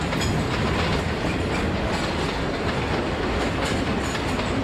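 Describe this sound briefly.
Freight train wagons, steel-coil carriers and open box wagons, rolling past close by: a steady heavy rumble with wheel clatter.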